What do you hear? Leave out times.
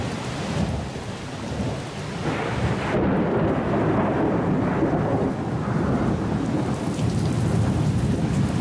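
Heavy thunderstorm rain pouring steadily, with low rolls of thunder swelling and fading several times.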